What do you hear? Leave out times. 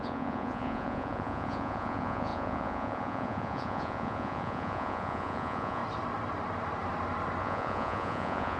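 Steady road traffic noise, with passing vehicles swelling and fading now and then.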